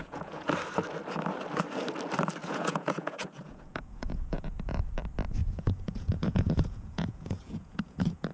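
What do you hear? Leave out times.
Handling noise from fingers gripping, rubbing and tapping a GoPro Session camera body right over its microphone.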